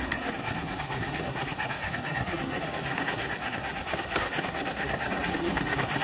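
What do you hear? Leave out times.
Small two-cylinder compound vertical steam engine running steadily at about 200 rpm on boiler steam.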